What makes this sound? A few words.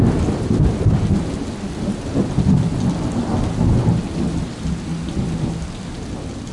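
thunderstorm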